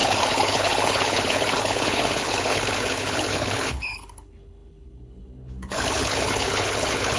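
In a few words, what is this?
money counting machine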